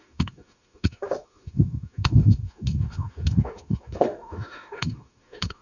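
Footsteps of quick side-step shuffling across a floor: soft, irregular thuds mixed with sharp clicks.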